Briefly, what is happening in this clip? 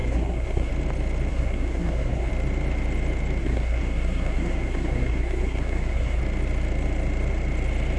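A vehicle's engine running steadily, heard from inside the cab: a loud, even low drone with a thin, steady high-pitched whine on top.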